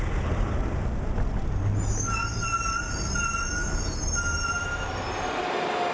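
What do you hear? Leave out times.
A city bus's diesel engine runs with a heavy low rumble.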